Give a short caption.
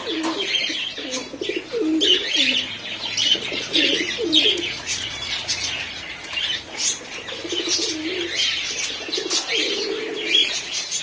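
Domestic pigeons cooing in repeated low bouts, over steady high chirping of small birds.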